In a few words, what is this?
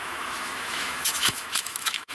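hand hoe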